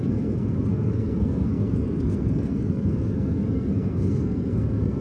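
Steady low rumble of an airliner cabin in flight, the constant engine and airflow noise, even in level throughout.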